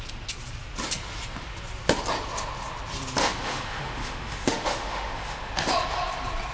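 Tennis rally: a ball struck back and forth by rackets, about five sharp hits roughly a second and a quarter apart, echoing in an air-dome indoor court.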